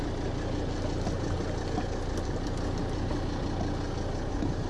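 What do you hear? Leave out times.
A boat engine idling steadily, with a few light clicks and knocks over it.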